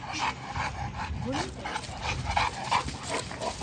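A dog panting in quick, short breaths.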